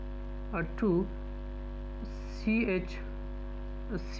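Steady electrical mains hum, with three short pitched sounds that bend in pitch over it, about a second in, near three seconds and at the end.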